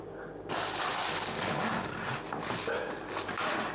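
Rustling and crinkling of wrapping being handled, starting just under a second in and going on irregularly for about three seconds, with a few small clicks.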